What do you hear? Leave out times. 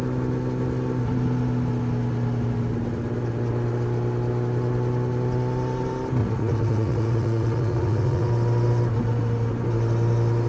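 Kawasaki ZX-14R inline-four running through an Akrapovič exhaust while riding on the road, with a deep, bassy exhaust note. The engine note steps up and down several times as the throttle and revs change.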